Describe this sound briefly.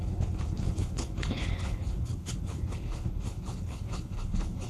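Thin paintbrush dabbing acrylic paint onto a canvas.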